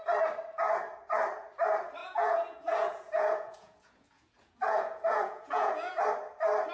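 A hound-type dog barking over and over, about two barks a second, breaking off for under a second midway before carrying on.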